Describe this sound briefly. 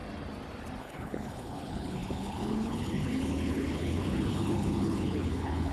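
Recycling lorry's diesel engine running steadily, with a few sharp knocks and bangs.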